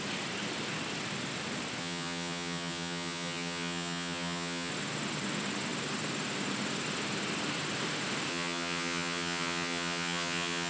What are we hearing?
Soundscapes > Nature
Quiet Autumn woods soundscape October 2025 Oakwood
A very quiet soundscape recorded on early October of 2025 in the Oakwood Bottoms area of southern Illinois. Hope you enjoy this serene autumn scene. Equipment- SONY PCM D-100 using its built-in Cardioid microphones in X/Y configuration.
Autumn, Birds, Forest, Serene, Wind, Woods